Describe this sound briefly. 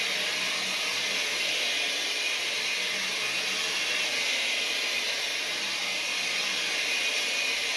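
Counter-rotating brush (CRB) carpet machine running steadily as it is pushed over pre-sprayed carpet, its motor and brushes giving a constant whirring hiss while agitating the pile.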